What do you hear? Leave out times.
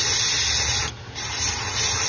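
Gravity-feed airbrush spraying paint over a stencil in a steady hiss.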